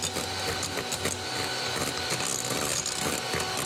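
Electric hand mixer running steadily, its beaters whipping egg whites and sugar in a glass bowl into a firm meringue, with many rapid clicks throughout.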